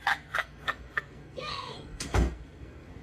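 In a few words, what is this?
door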